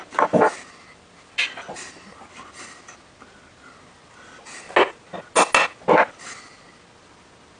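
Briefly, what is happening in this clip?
Small metal hand tools clicking and clinking against a steel block and the metal plate under it while hole centres are being punched.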